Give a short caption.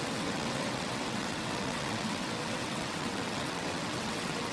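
Waterfall.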